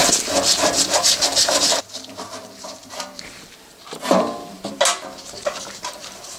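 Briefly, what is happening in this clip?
A screw being backed out of a thin steel cover panel with a hand screwdriver.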